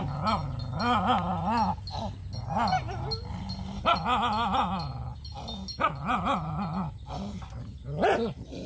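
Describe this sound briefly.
Dogs growling and snarling in wavering bouts, with a few sudden louder outbursts, as they squabble and guard a shared food bowl.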